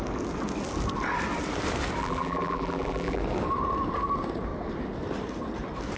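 Strong wind gusting across the microphone, heard as a steady low rushing. A few faint short whines and a single sharp click about five and a half seconds in.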